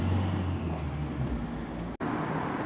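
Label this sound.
duck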